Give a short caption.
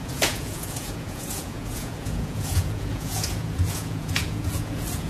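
Metal spoon spreading cinnamon-sugar butter filling over dough: faint, repeated scraping strokes.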